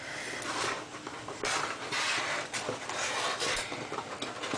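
Cardboard processor box being opened by hand: the end flap is pulled open and an inner cardboard box slides out, scraping and rustling, with a sharp snap of the cardboard a little under two seconds in.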